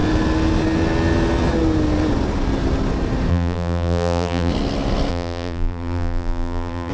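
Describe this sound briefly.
KTM RC sportbike's single-cylinder engine accelerating hard.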